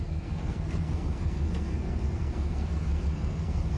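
A boat's engine running with a steady low rumble.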